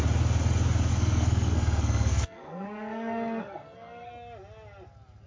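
ATV engine running steadily under the rider, with a rush of wind and motion noise. About two and a half seconds in it cuts sharply to cattle mooing, one long loud call followed by several overlapping calls from the herd.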